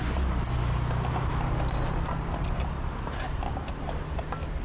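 Motorboat engine running with a steady low drone as the boat approaches along the river, with scattered light clicks over it.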